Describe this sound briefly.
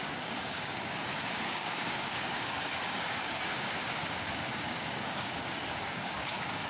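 Steady rushing of water at a bathing spot, with two short sharp clicks.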